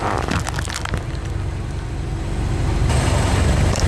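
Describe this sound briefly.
A car's tyre rolling slowly over things on asphalt, the engine a steady low rumble, with sharp cracks and snaps as hard plastic items break under the wheel.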